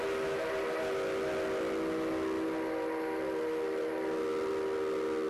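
Whistle of the C57 135 steam locomotive sounding one long, loud, steady blast.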